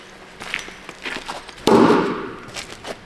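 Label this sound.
hatchet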